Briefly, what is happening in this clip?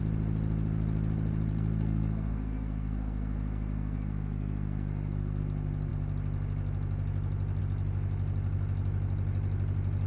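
Diesel engine of heavy construction machinery running steadily.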